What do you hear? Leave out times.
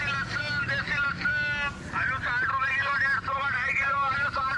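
Busy street-market ambience: overlapping voices talking and calling over a constant low rumble of motorcycle and car traffic.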